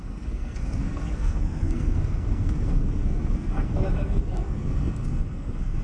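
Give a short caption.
Wind buffeting the microphone: a loud, steady low rumble, with faint voices in the background.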